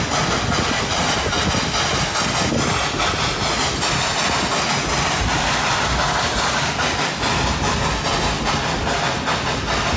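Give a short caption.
Steam train running, heard from a passenger car: a steady rush and hiss from the locomotive, with the rumble and rattle of the cars on the track, going on evenly throughout.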